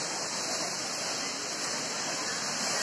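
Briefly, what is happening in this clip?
A waterfall cascading over rocks, making a steady, even rushing noise.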